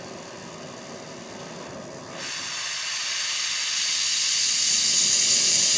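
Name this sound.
gas torch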